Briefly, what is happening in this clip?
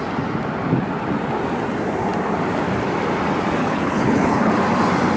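Road traffic: cars passing on the road alongside, the sound swelling and fading as each one goes by.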